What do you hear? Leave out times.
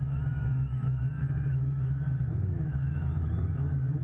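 Quadcopter's electric motors and propellers whining, heard from the GoPro mounted on the craft, over a strong low hum.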